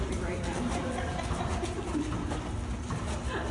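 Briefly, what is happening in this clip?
Hoofbeats of a ridden horse moving over the sand footing of an indoor arena, with some faint indistinct talk.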